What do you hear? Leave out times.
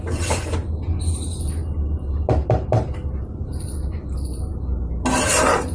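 Spoon scraping and tapping against a plastic bowl of cooked macaroni, with a few sharp knocks.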